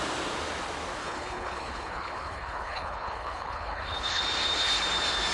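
Airport background: a steady rumble of jet aircraft engines and road traffic. About four seconds in, a high jet-engine whine comes in and slowly drops in pitch.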